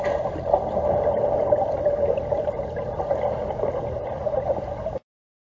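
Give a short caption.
Underwater sound of a swimming pool picked up by a submerged camera: a steady hum with a watery rush.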